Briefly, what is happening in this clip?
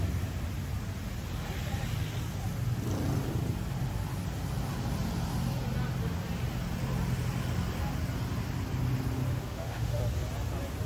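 City street traffic.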